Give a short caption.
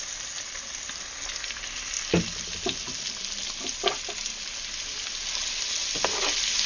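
Masala-coated fish steaks sizzling in hot oil in a kadai, a steady hiss. A few sharp clicks of a spatula against the pan as the pieces are turned.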